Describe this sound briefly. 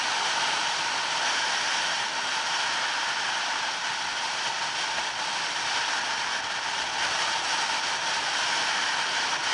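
Bajaj Pulsar NS200 motorcycle riding at speed.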